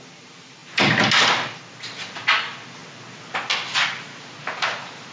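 A string of short knocks and scrapes of things being handled, a drawer or door among them. The loudest comes about a second in, followed by several smaller ones.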